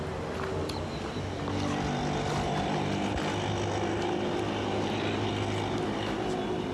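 Steady low drone of a distant engine, with a sharp click about three seconds in.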